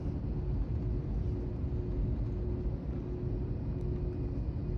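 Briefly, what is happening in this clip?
Cabin noise of an Airbus A321 taxiing.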